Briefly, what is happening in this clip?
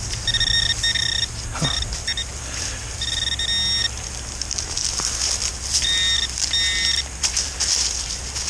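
A metal detector beeping in short repeated pulses at one steady pitch, starting and stopping in groups as it sweeps over a target. Scattered light clicks in between.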